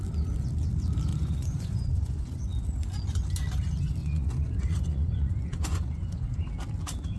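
A few faint metallic clicks as the pot supports are fitted back onto a Lixada folding steel twig-burning stove, over a low steady rumble, with faint birdsong behind.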